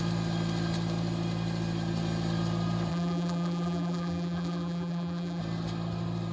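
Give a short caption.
Engine of a riding rice transplanter running steadily at a constant speed while planting in a flooded paddy, slowly getting fainter as the machine moves away.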